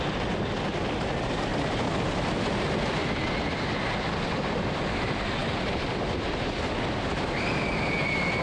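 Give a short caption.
Wooden roller coaster train running at speed, heard from the front row: a loud, steady rumble and clatter of the wheels on the wooden track, with wind on the microphone.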